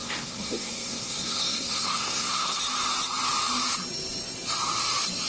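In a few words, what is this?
dental handpiece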